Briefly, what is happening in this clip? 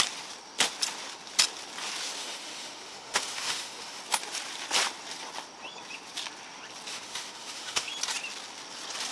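A hoe chopping into stony soil and through weeds and dry sunflower stalks.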